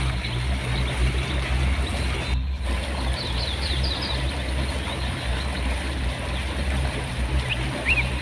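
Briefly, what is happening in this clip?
River rapids rushing over rocks: a steady water rush with a deep rumble underneath. Small birds chirp and twitter over it in short bursts throughout.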